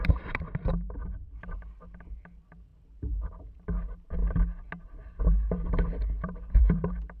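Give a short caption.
Water slapping and knocking against a kayak hull, with irregular thumps and clatter of gear on the boat, heard through a camera mounted on the kayak.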